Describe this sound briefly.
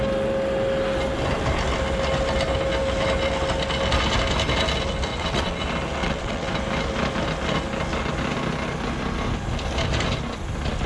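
ASV RT40 compact track loader's diesel engine running under load, with the hydraulic Harley power rake's spinning toothed drum grinding and rattling through dry soil, over a steady whine.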